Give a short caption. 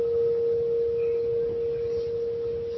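A singing bowl ringing out faintly with one long steady tone.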